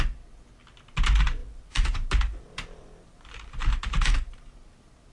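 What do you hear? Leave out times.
Computer keyboard being typed on in about five short runs of keystrokes, with pauses between them.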